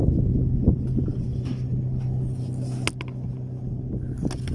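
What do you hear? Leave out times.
A motor yacht's engines running steadily, a low even hum.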